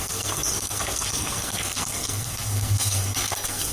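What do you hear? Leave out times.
Masala-coated anchovies deep-frying in hot oil.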